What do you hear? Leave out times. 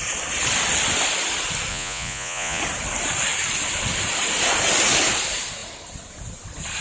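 Small surf breaking and washing up a sandy beach, swelling and fading in several long surges, with wind buffeting the phone's microphone.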